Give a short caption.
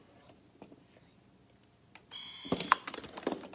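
Light clicks and taps of plastic Playmobil hockey figures and pieces being handled on the toy rink.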